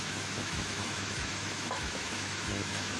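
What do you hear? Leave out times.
Carrot, potato and green bean strips sizzling and frying in a hot pan as they are stirred, with a few light clicks of the utensil against the pan.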